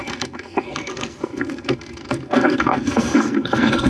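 Heavy iron chess pieces rattling and clicking on their board as the loaded set is carried and set down on a desk. There is a loud knock about halfway through, then a dense run of clicks.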